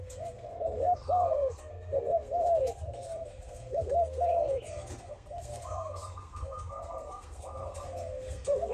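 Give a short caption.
Spotted doves of a Malaysian cooing strain, several birds cooing over one another in short, low, repeated phrases.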